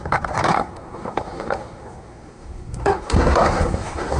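Camera handling noise: a cluster of sharp clicks and knocks at the start, then a louder bout of rubbing and low thumps about two and a half seconds in as the camera is moved.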